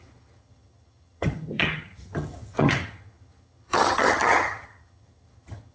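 Pool balls knocking as the final nine ball is shot and drops into a corner pocket, followed by a pool cue landing on the table bed with three loud thunks in quick succession.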